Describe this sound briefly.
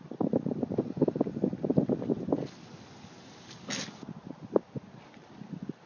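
Car tyres crunching over snow at low speed.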